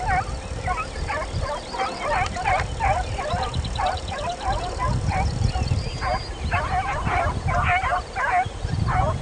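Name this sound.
bird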